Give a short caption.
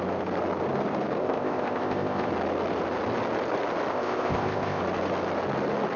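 A car driving on a wet road, heard at the passenger window: a loud, steady rush of wind and tyre noise.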